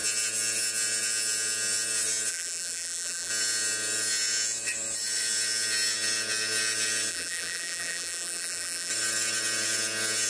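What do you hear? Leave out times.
Hegner scroll saw running steadily, its blade stroking rapidly up and down as it cuts a curved outline in a hardwood board. There is a constant motor hum under the hiss of the blade through the wood.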